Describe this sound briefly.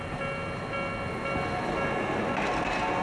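Tokyo streetcar running on its rails: a steady whine over a low rumble.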